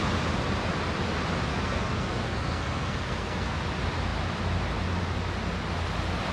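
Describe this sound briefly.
Steady rushing wash of ocean surf along the beach, with wind buffeting the microphone as a low rumble underneath.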